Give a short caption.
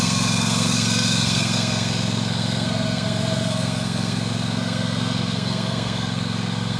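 Husqvarna riding lawn mower's engine running steadily at one even speed as it is driven slowly across grass.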